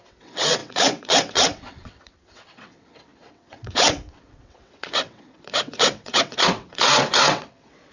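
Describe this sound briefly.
Cordless drill boring into OSB board with a wide bit.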